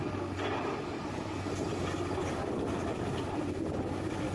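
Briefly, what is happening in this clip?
Tracked hydraulic excavator's diesel engine running while its bucket breaks down a brick wall.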